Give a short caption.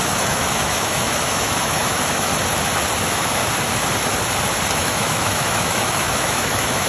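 Steady rush of water splashing down a small tiered rock waterfall into a shallow pool.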